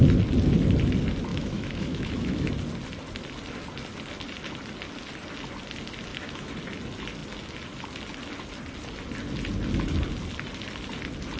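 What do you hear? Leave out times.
Heavy rain pouring steadily, with repeated low rumbling swells that rise and fade.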